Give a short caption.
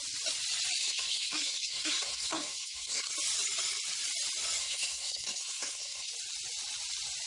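Chopped garlic sizzling in hot melted butter in a stainless steel skillet as it sautés toward browning: a steady high hiss.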